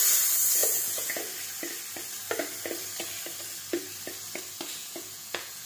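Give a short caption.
Dry rice poured into hot oil in a pot, sizzling, with a fast run of small pops and crackles.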